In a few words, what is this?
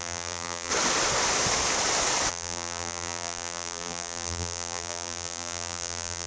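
water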